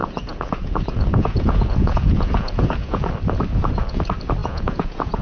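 Hooves of a Missouri Fox Trotter striking a paved road in a quick, even run of hoofbeats as the horse is ridden in a smooth gait.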